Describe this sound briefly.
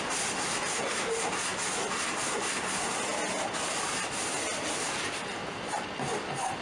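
Folded paper towel rubbed back and forth over the paper-covered top of a wooden cigar box, a faint steady scrubbing hiss.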